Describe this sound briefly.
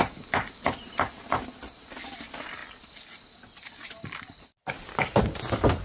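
A machete chopping plant material against a wooden block.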